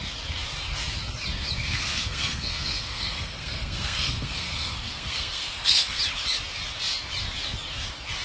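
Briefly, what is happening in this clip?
A huge flock of rose-ringed parakeets calling all at once: a dense, unbroken din of shrill squawks, with a low rumble underneath.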